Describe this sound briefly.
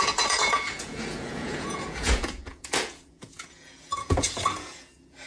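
Kitchen dishes and utensils clinking and clattering in a quick flurry.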